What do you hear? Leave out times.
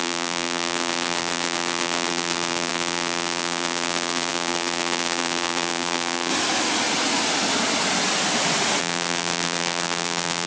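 Small creek waterfall spilling over a rock ledge.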